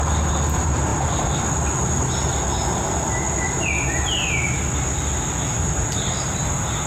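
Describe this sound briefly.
Insects trilling at dusk.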